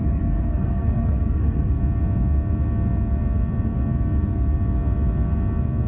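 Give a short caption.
Boeing 737-800's CFM56-7B jet engines spooling up to takeoff thrust.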